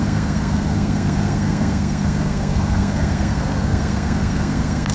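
Putter striking a golf ball with a sharp click about four and a half seconds in, followed by a second click less than a second later, over a steady low background rumble.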